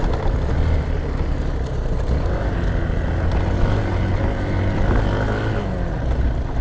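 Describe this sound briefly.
Hero XPulse 200 single-cylinder motorcycle engine running under way on a rough dirt track, with a low rumble of wind and road underneath.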